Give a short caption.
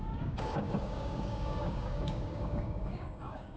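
Vekoma Family Boomerang roller coaster train rolling into the station and slowing to a stop: a steady low rumble of the wheels on the track.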